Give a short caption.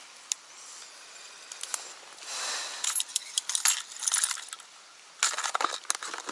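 Hard plastic tackle box being handled.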